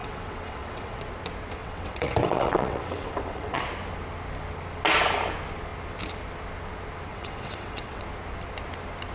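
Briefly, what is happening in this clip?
Scattered metal clicks and clinks from an angle grinder's steel flange nut and pin spanner being handled, with the nut unscrewed from the spindle and parts set down on the table.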